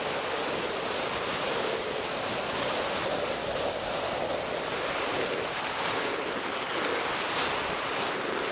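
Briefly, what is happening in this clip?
Bixler RC plane's electric motor and pusher propeller running, picked up by the onboard camera along with wind rush.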